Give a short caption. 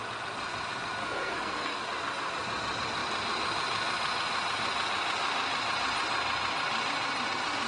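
Model Shay steam locomotive running with a string of log cars.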